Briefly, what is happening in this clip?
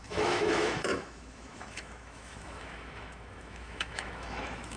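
Hands working trailer wiring and a small butt connector.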